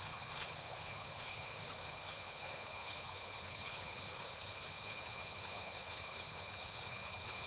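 Chorus of insects: a steady high-pitched buzz with a fast pulsing, growing slightly louder.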